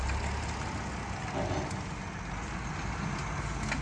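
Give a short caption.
An engine running steadily at a low rumble, with a few scattered clicks and knocks over it.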